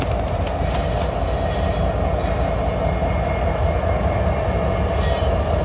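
A train moving along the rails: a steady low rumble with a faint wheel whine and a few light clicks.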